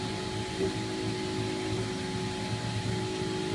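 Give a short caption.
A faint steady hum of several held tones.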